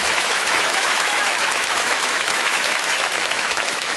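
Studio audience applauding, a steady clapping that fades slowly near the end.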